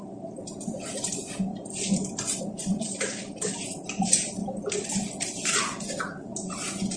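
Wooden spoon stirring a wet rice-and-vegetable mixture in a frying pan: repeated short squishing, scraping strokes, about one or two a second, over a faint steady hum.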